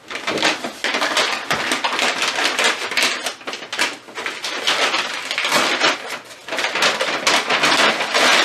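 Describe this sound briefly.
Paper and plastic mailing envelopes being torn open and handled, crinkling and rustling in bursts with short pauses.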